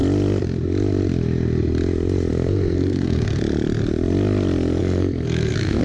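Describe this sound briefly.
Kawasaki KLX110 pit bike's small four-stroke single-cylinder engine under way, its pitch rising and falling again and again as the throttle opens and closes.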